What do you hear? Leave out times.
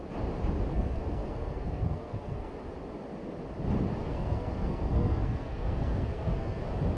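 Steady rush of flowing river water mixed with wind buffeting the microphone in low rumbling gusts.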